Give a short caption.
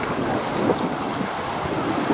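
Wind buffeting the microphone over the steady wash of the sea.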